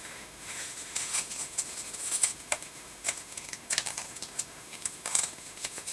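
Folded paper rustling and crinkling in irregular small crackles as fingers work it onto a paper clip and pinch the pleats into shape.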